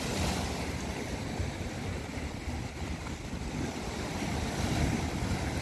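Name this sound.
ocean waves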